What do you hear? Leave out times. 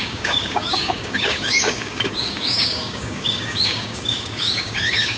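Many caged aviary birds, cockatiels among them, chirping and calling over one another in short overlapping calls.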